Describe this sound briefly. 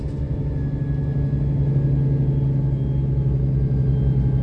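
Mercedes-Benz Conecto city bus under way, heard from inside the cabin: the OM 457 hLA straight-six diesel and Voith DIWA automatic transmission drone steadily, with a faint whine gliding above.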